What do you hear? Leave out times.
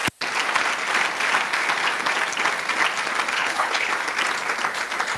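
A congregation applauding: many hands clapping at once in a dense, steady patter.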